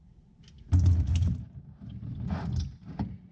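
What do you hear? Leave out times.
Engine oil starting to drain from the sump into a plastic drain pan as the drain plug comes out, with the pan shifted under the stream: a few short bursts of splashing and scraping.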